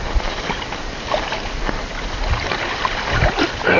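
Water splashing and dripping as a fishing net and its rope are hauled by hand from the sea alongside a small boat, with scattered small splashes and knocks and a louder burst of splashing just before the end.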